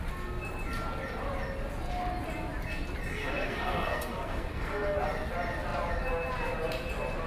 Taoyuan Station - soundwalk
Enter the hall from the station to the station platform, Train arrived, Zoom H4n+ Soundman OKM II
Taoyuan County, Taiwan, 11 September 2013, ~13:00